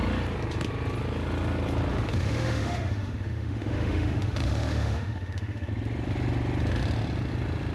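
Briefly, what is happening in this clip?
ATV engines running steadily as the quad bikes push through dense brush, with branches and leaves scraping and clattering against them.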